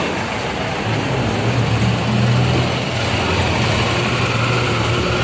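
A steady low mechanical hum, like an idling motor, that grows stronger about a second in, over constant background noise.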